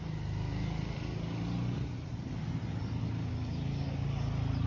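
A motor vehicle engine running close by: a low, steady hum that shifts in pitch a few times.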